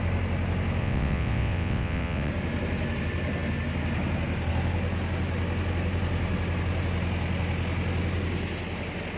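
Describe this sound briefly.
Mahindra Arjun Novo 605 DI-i 4WD tractor's diesel engine running steadily under load, driving a rotavator through wet paddy mud.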